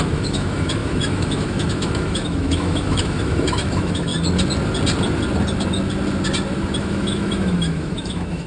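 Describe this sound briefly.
Solid-axle-swapped Chevrolet S10 Blazer's engine running at low revs as it crawls over rough ground, its note rising and falling with the throttle. Frequent irregular clanks and rattles come from the body and suspension.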